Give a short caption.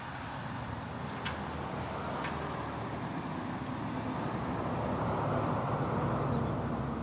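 Background road traffic: a vehicle passing.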